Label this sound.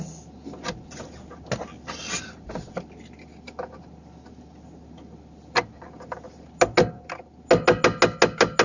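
hand tool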